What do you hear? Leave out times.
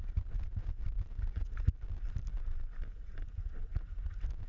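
Mountain bike rattling and clattering down a rocky, rooty trail: rapid irregular knocks from the tyres, suspension and chain hitting rocks, over a steady low rumble of wind on the microphone.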